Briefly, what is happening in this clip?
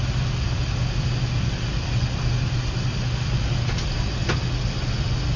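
Steady Airbus A380 cabin noise: an even rush with a strong low hum that never changes.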